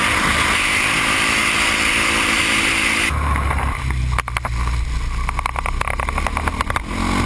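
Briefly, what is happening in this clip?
Supermoto motorcycle engine running at speed under heavy wind noise on the camera, the engine note holding fairly steady.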